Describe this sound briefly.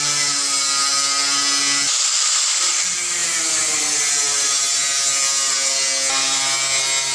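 Angle grinder with a cutting disc slicing through a 1.4 mm galvanized iron sheet: a loud, steady grinding hiss of disc on metal with changing tones underneath.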